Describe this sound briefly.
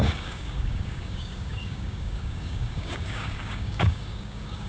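Ping iron striking a golf ball off a practice mat.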